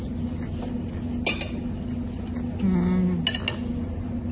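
Cutlery and dishes clinking: one sharp clink about one and a half seconds in and two more in quick succession a couple of seconds later, over a steady low hum. A brief low voice-like sound falls between them.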